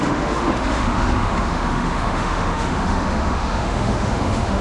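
Steady rumble of city street traffic.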